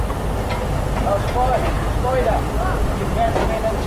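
Unintelligible voices of people talking at a distance, over a steady low outdoor rumble.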